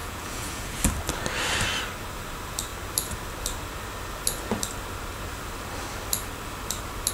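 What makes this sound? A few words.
computer mouse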